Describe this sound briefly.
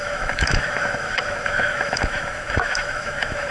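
Mountain bike rolling along a dirt singletrack with a steady whir.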